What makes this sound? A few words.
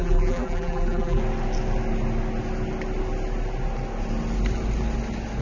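mechanical hum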